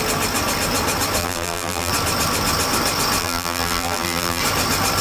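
Electric motor driving a flexible-shaft rotary tool, running steadily while its small disc grinds the rubber of a damaged truck tire sidewall, with a fast, even flutter.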